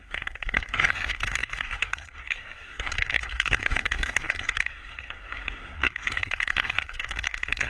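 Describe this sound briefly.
RC car driving through snow, heard from a camera mounted on it.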